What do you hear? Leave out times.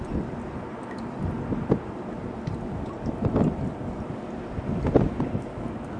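Wind buffeting the microphone on the deck of a river cruise ship, an uneven rumble with irregular gusts and bumps. Faint voices come through in the background.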